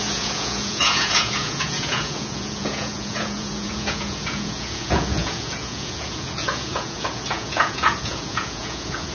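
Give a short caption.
Batter sizzling on a hot teppan griddle, with scattered sharp clicks and taps of a metal ladle and utensils as thin rounds of okonomiyaki batter are ladled out.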